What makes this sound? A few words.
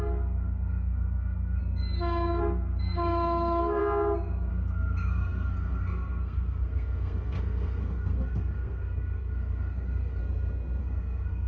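train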